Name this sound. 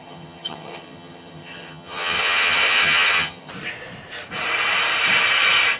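breath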